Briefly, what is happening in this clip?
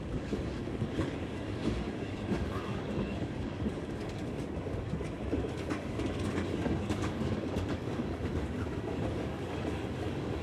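Freight cars rolling past close by, the wheels rumbling and clicking over the rail joints.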